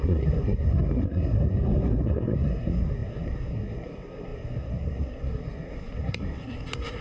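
Wind buffeting the microphone of a bike-mounted action camera on a moving bicycle: a loud, low, rumbling noise, strongest in the first few seconds. A few sharp clicks come near the end.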